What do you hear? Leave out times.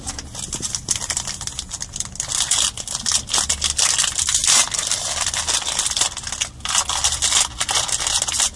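A Yu-Gi-Oh! foil booster pack being torn open and crinkled by hand: an irregular run of crackling and tearing, with sharp clicks and knocks from handling here and there.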